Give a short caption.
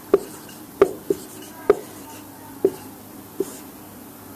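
Marker pen writing on a whiteboard.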